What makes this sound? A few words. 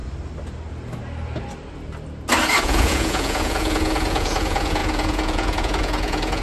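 truck engine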